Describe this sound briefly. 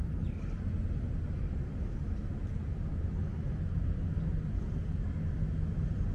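Tabby tomcat meowing.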